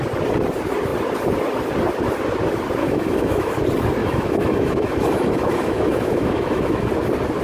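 Chalk tapping and scraping on a blackboard as words are written, with a few sharper taps, over a steady low background noise.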